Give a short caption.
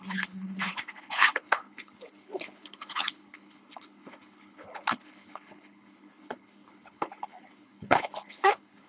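A box of Panini Intrigue basketball cards being opened and handled: irregular crackles, clicks and scrapes of cardboard and plastic packaging, with quiet gaps between them.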